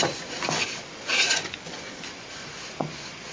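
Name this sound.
Stirling engine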